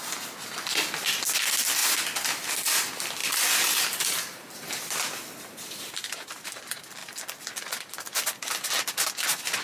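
Packing paper around a potted plant crinkling and rustling as it is unwrapped by hand, in irregular bursts, loudest about three and a half seconds in.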